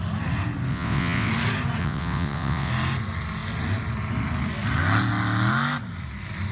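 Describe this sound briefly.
Lifted mud-bog trucks' engines revving hard through a mud pit, the engine pitch climbing and falling over and over as the throttle is worked.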